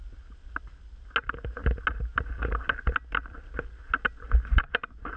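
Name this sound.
knocks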